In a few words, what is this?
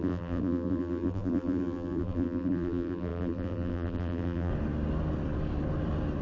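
vehicle engine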